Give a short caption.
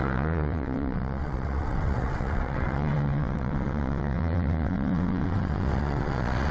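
Semi-truck diesel engine rumble, steady and low.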